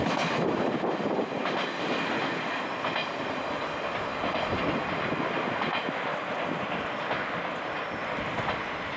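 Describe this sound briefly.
JR West 113 series four-car electric multiple unit passing close by, its wheels clattering over the rail joints.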